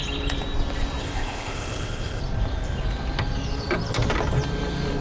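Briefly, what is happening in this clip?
A hooked bass splashing at the surface as it is fought from a kayak.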